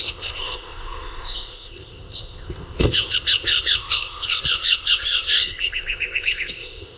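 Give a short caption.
Orange-fronted parakeets (Eupsittula canicularis) giving harsh, screeching calls.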